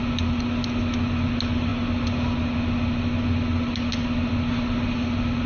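Steady mechanical hum with one held low tone and a low rumble under it, with a few faint ticks scattered through it.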